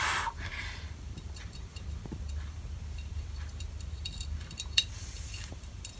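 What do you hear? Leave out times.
Mostly quiet.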